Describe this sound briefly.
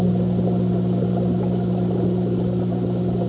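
Steady low mechanical hum, typical of an aquarium pump or filter.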